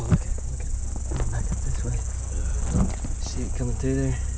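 Steady high-pitched chorus of insects buzzing, with footsteps and brush rustling on dry ground as someone walks along a trail.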